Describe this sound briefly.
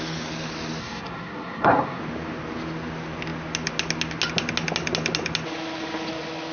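Needle-nose pliers being handled: a light knock.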